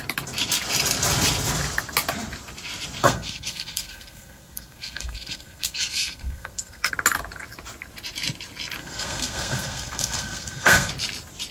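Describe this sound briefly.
A cat eating from a bowl: faint, irregular crunching and clicking as it chews dry food.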